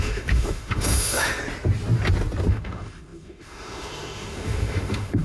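Scattered knocks and clicks of someone moving about inside a tractor cab, with a sharper knock near the end.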